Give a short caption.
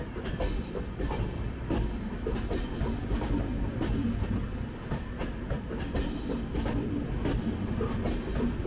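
Two Indian Railways passenger trains running side by side at speed on adjacent tracks. Their wheels make a steady, loud rumble and rattle on the rails, with frequent clickety-clack knocks, heard from the open door of the moving coach.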